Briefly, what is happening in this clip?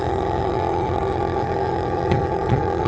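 Small plug-in portable air compressor running steadily with a constant motor hum while it inflates a flat car tyre.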